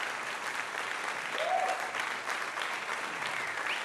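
Applause: a steady patter of many hands clapping. A short rising call cuts through it about one and a half seconds in, and a fainter high one comes near the end.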